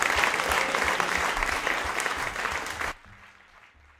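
Audience applauding in a small club: dense, steady clapping that cuts off abruptly about three seconds in, leaving a faint low hum that fades out.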